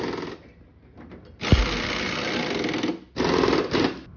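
Impact wrench hammering bolts tight in three runs: the first stops about half a second in, the second starts with a knock a little before two seconds, and a short third comes near the end. It is running down the bolts that hold a suspension lift spacer in place.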